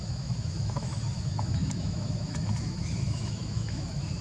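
Outdoor ambience: a steady low rumble under a steady high-pitched hum, with a few faint ticks.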